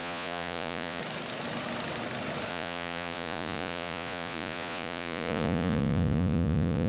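Diesel engine of a wooden fishing trawler running, over a steady wash of noise. About five seconds in, the engine's low note grows louder and clearer.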